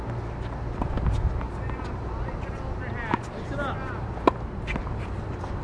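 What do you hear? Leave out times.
Tennis balls struck back and forth with rackets in a rally.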